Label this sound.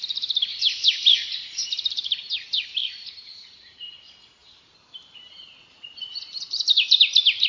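bird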